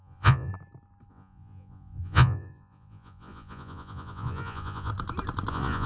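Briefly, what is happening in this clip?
Paintball markers firing.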